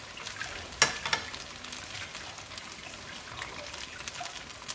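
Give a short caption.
Oil sizzling and crackling steadily around spring rolls shallow-frying in a wok, with occasional clicks of wooden chopsticks against the pan as the rolls are turned.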